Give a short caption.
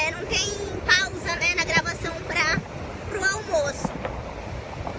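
A woman talking in short phrases over a steady rush of wind on the microphone and surf breaking on the shore.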